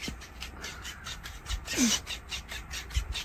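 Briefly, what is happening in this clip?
A cat playing with a fabric fish toy: fast, even rustling and scuffing of the toy against fur and upholstery, with a few soft thumps.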